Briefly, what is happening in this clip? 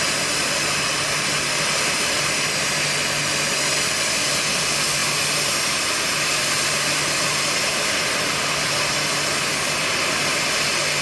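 Boeing 737-800's CFM56-7B turbofan engines idling on the ground.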